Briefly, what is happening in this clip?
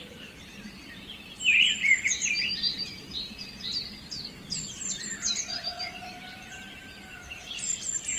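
Several birds singing together in a morning chorus: overlapping songs.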